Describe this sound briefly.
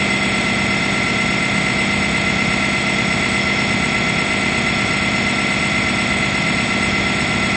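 Steady machinery hum, with several constant high tones over a low drone that does not change.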